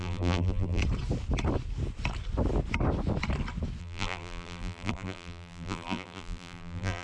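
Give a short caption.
Footsteps crunching across snow-covered lake ice, with a steel ice spud knocking and jabbing into the ice in many short, irregular strikes.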